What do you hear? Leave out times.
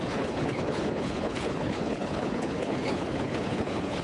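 Freight train's boxcars, gondolas and refrigerator cars rolling past: a loud, steady rumble of wheels on rail with a clickety-clack of the wheels crossing rail joints.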